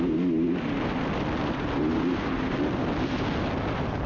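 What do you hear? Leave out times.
Off-road racing motorcycle's engine heard from the rider's helmet camera, its pitch rising and falling over and over as the rider opens and closes the throttle and shifts along the dirt course.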